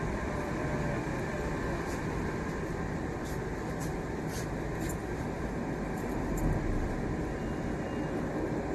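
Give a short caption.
Moscow metro 81-765 'Moskva' train heard from inside the car.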